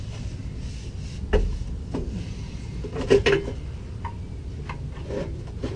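Metal exhaust pipe knocking and clanking against the underside of a Nissan 240SX as it is lifted into place: a knock about a second in, a louder cluster of clanks around four seconds, then a few light clicks, over a steady low background rumble.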